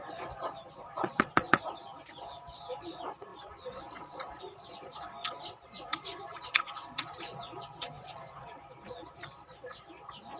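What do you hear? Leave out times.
Birds chirping continuously in the background, many quick short calls.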